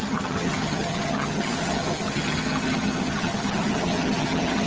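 Heavy round stone roller turning under animal draught: a steady low rumble and grinding.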